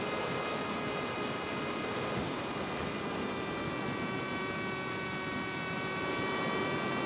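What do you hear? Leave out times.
Quadcopter's brushless motors and propellers whining steadily in flight, with rushing wind noise on the onboard camera's microphone.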